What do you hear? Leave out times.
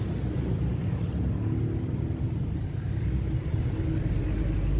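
Busy street traffic heard on the move: a steady low rumble of engines and wind.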